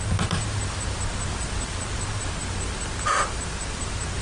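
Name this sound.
computer mouse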